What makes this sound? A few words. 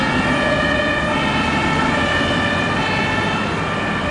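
siren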